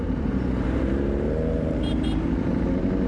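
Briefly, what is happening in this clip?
Motorcycle engines running as a group of sport bikes rides together, with several rising revs as they accelerate.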